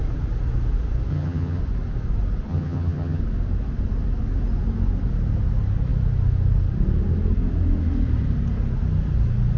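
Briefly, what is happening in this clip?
Steady low rumble of road traffic.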